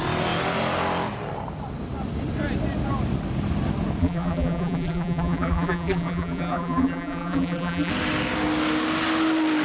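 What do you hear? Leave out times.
Cars on a race track running past one after another, their engine notes rising and falling several times, with tyres squealing as they slide.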